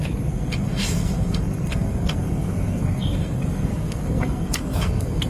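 A person chewing a mouthful of food, with irregular soft mouth clicks and smacks over a steady low rumble.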